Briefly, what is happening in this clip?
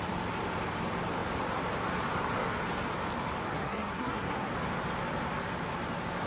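Heavy-haul truck with its multi-axle low-loader trailer, its diesel engine running with a steady hum over road traffic noise.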